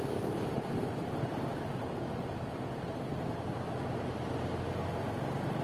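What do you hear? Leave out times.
Motorcycle on the move in slow traffic: engine running under wind and road noise on the handlebar-mounted microphone.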